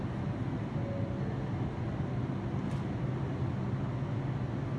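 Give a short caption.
A New York City subway train standing at the platform with its doors open gives off a steady, loud low hum from its onboard equipment.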